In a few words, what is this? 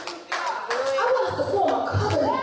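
clapping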